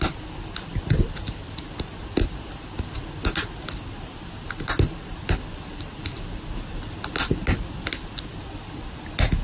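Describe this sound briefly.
Small, sharp metallic clicks at uneven intervals, now single, now in quick little clusters, from a lock pick and tension wrench working the pin tumblers inside a 40 mm Yale padlock.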